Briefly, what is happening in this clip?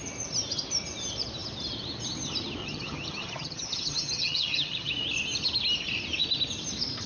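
Several small birds chirping and trilling at once in a continuous chorus of quick, overlapping high notes.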